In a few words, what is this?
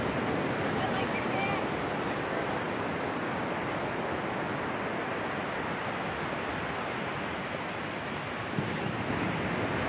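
surf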